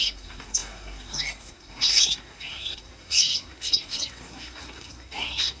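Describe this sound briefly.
Caged finches chirping.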